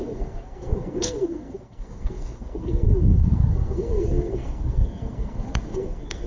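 Domestic pigeons cooing, a series of rising-and-falling coos about one a second, over a low rumbling noise that swells about halfway through.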